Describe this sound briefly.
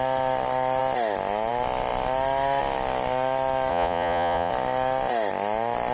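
Two-stroke chainsaw running at full throttle while ripping a log lengthwise along the grain.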